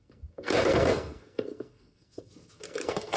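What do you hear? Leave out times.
Hard plastic and glass cosmetic containers handled on a tabletop.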